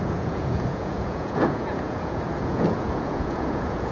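Central Tramway funicular car running down its inclined rails, a steady rumble with two clunks about a second and a quarter apart.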